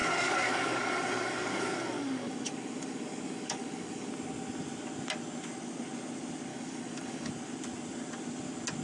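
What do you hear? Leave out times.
Shop vacuum run as a blower, its motor running while air is blasted through the locomotive's smokebox in several surges.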